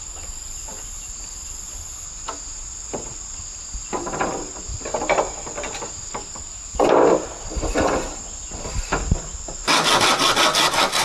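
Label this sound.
saw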